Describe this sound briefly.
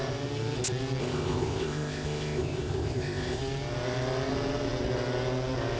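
A pack of MotoGP four-cylinder racing motorcycles accelerating hard, their engine notes rising and dropping back with each upshift.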